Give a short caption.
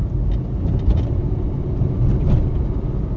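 A car driving at about 45–50 km/h, heard from inside the cabin: steady low road and engine rumble, with scattered light clicks.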